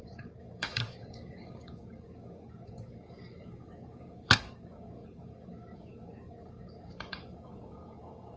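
Handling noise: a few short, sharp clicks and taps over a steady low hum, the loudest about four seconds in.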